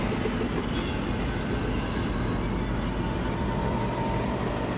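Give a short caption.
Car engine and road noise of a moving car in city traffic, with motorcycles running alongside.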